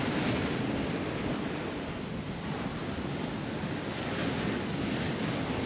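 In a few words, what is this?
ocean waves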